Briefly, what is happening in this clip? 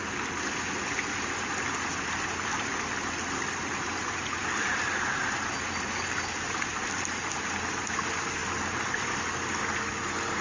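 Steady rushing of a flowing stream.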